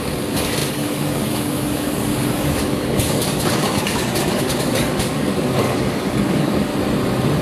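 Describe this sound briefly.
Automated paint roller finishing line running.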